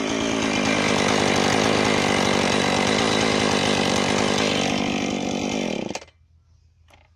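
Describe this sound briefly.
Husqvarna 445 two-stroke chainsaw engine running steadily without cutting.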